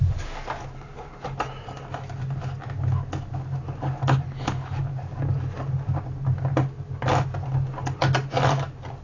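Small, irregular plastic clicks and rustles as a tiny accessory pistol is worked free from a collectible figure's packaging, with a steady low hum beneath. The clicks come thicker near the end.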